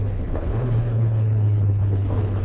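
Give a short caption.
A car's engine and exhaust, heard from inside the cabin while lapping a road course. The engine note slowly rises and falls with the throttle.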